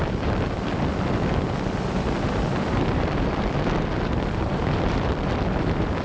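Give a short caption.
Loud, steady wind rush on the microphone of a drone-borne camera, with the faint low hum of the drone's motors under it.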